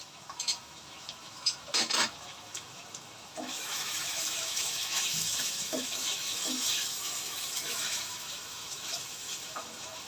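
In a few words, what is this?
frying pan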